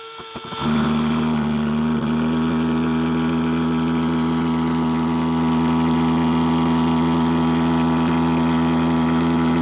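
Pulse-jet thermal fogging machine catching about half a second in and running with a steady loud buzz, then cutting off suddenly near the end, leaving only a faint low hum.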